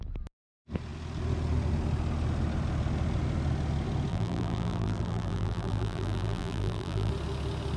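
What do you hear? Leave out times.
Nissan Skyline R34 25GT Turbo's RB25DET NEO turbocharged straight-six engine running at idle, heard from the open engine bay.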